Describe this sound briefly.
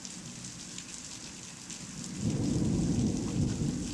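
Steady rain hissing down.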